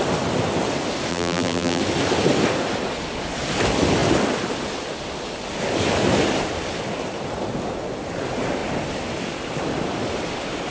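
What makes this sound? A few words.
ocean waves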